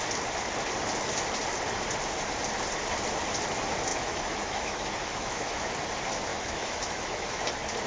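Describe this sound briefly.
Heavy thunderstorm rain from a squall line falling steadily, heard from indoors beside a window.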